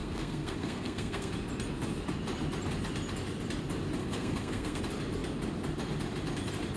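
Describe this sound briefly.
R142 subway train accelerating out of the station and running past on the outdoor track, its wheels clacking rapidly over the rail joints.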